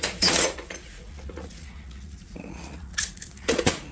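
Metal hand tools and sockets clinking and clattering as they are rummaged through in an open steel tool-chest drawer, with a few sharper knocks about half a second in and near the end.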